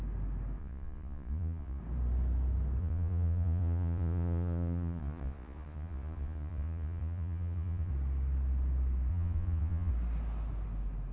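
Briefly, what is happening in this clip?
Proton Inspira's 4B10 MIVEC four-cylinder engine and aftermarket Supercircuit exhaust, heard from inside the cabin while driving.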